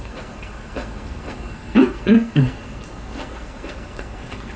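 Eating with a fork from a plastic container: faint chewing and light fork clicks, broken a little past one and a half seconds in by three short hummed voice sounds, falling in pitch.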